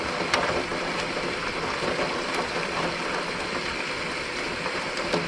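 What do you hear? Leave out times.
Steady rain falling during a thunderstorm.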